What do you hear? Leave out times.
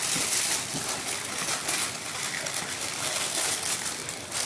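Packaging being handled and unwrapped by hand: a paperboard box is opened, with scattered rustles and taps, and its wrapping crinkles.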